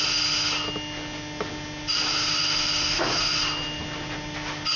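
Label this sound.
telephone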